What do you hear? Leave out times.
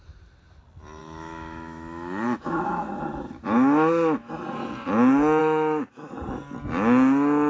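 Beef cows in a herd mooing again and again, long drawn-out moos that overlap.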